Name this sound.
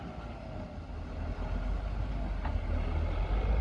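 motor grader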